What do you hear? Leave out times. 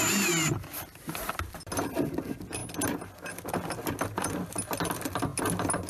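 Small metal clinks and taps of a stainless shackle and turnbuckle being fitted to a fridge's metal handle, the shackle pin being screwed in by hand.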